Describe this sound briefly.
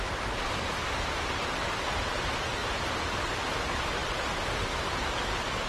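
Steady rain falling, an even hiss with no breaks.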